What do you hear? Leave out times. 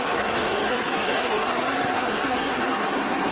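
Lionel O-gauge model train running on three-rail track: a steady rolling rumble and motor hum with a few faint ticks, slowly fading as the last cars move away.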